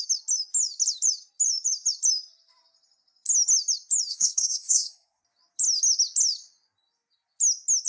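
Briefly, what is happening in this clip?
White-eye (pleci) singing non-stop.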